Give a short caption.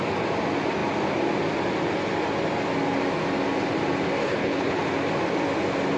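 Farm tractor engine running with its towed sprayer working.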